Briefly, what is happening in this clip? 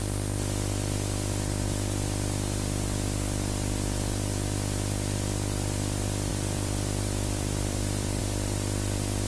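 Steady electrical hum with a ladder of overtones under a constant hiss, the background noise of an old tape transfer; no other sound stands out.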